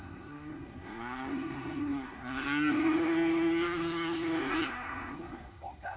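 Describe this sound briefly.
Several weaner calves bawling, their calls overlapping at different pitches one after another.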